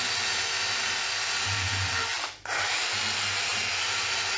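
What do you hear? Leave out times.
Bosch EasyCut 12 cordless 12-volt NanoBlade saw running as it cuts through a tomato.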